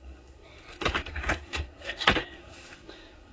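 A few light clicks and knocks of a Milwaukee M18 5.0Ah battery pack being handled, mostly between a half and two seconds in.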